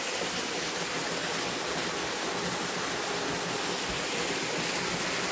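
A small spring-fed mountain stream running with a steady, even rush of water.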